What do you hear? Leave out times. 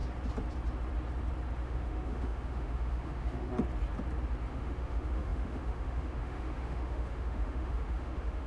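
A steady low rumble and hum, like noise on an open broadcast line.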